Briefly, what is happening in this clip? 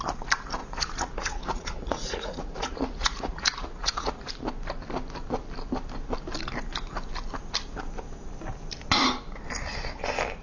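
Close-miked chewing and biting of raw geoduck siphon: a dense, steady run of wet crunching clicks.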